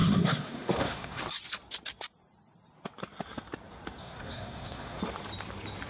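Footsteps on a woodland path of dry leaf litter and twigs. About a second in there is a loud crackle followed by three sharp snaps, and then the sound cuts out completely for under a second before faint steps resume.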